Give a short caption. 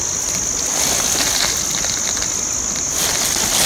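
Insects trilling steadily in a high, unbroken drone, with faint rustles of a pulled peanut plant being handled.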